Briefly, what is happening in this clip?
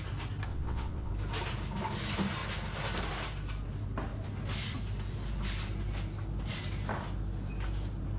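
Mechanics working on a rally car in service: repeated short bursts of clatter and scraping from tools and handling, over a steady low hum.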